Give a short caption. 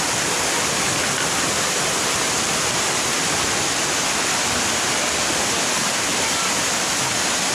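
Waterfall cascading over rock: a steady, even rush of falling water that does not change.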